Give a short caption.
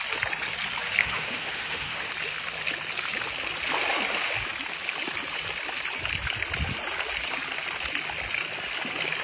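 Water splashing as a jaguar swims through a pool, over the steady rush of a pool fountain.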